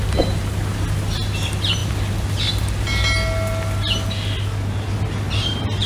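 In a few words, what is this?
bird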